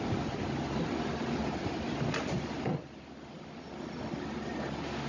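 Steady background hum with two sharp clicks about half a second apart near the middle, the second louder; after it the hum drops away and slowly comes back.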